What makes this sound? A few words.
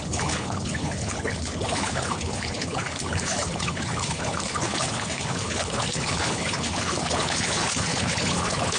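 water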